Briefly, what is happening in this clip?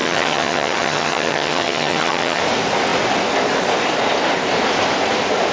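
N train subway cars running past at close range on the steel bridge tracks: a loud, steady rumble of wheels on rail with clickety-clack over the rail joints.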